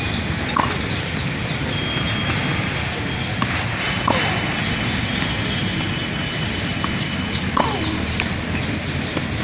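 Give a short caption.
Tennis racket striking the ball on repeated backhand strokes.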